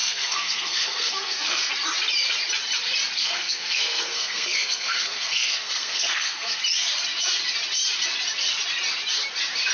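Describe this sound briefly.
Black-crowned night heron chicks begging at the nest with a rapid run of short, high squeaky calls, as the adult brings food.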